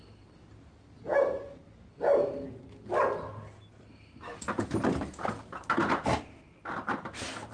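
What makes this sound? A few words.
dog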